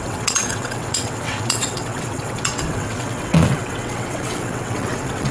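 Chicken korma gravy sizzling in a wok while ground nut paste is scraped in: a few sharp clinks of a metal utensil against the container and pan, then a louder knock about three seconds in. A spatula then starts stirring the paste into the gravy.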